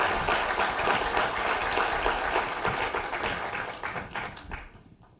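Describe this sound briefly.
Audience applauding.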